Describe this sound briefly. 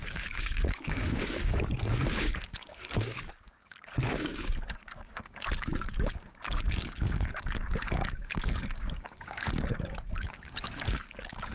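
Fast river white water splashing and gurgling around a GoPro held at the surface, as a swimmer is swept through the current. Loud and uneven.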